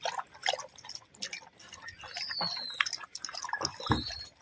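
A dog lapping water from a steel bowl: soft, irregular wet laps and small splashes.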